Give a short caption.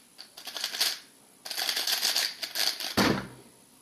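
MoYu RS3 M 2020 plastic 3x3 speedcube being turned fast: bursts of rapid clicking and clacking. The longest burst.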